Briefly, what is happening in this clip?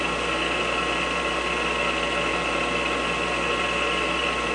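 Milling machine spindle running steadily with a constant whine.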